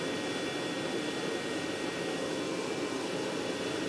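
Steady whine and rush of an aircraft turbine running, with a few high steady tones held over it and no rotor beat.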